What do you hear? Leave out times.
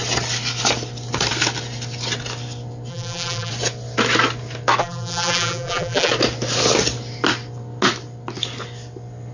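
Paper inserts and plastic VHS cases being handled: paper rustling and crinkling, with scattered sharp clicks and knocks, over a steady low hum.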